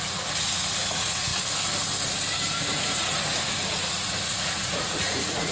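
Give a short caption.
Raw rice and red lentils frying in oil in a pan, sizzling steadily while a wooden spatula stirs and turns them over. This is the frying stage of bhuna khichuri, before the water goes in.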